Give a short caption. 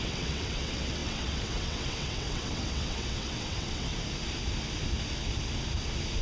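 Belanger Saber SL2 automatic car wash running, a steady rushing hiss filling the bay.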